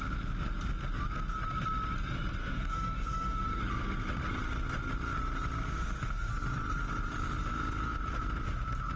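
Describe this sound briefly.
Motor vehicle running continuously.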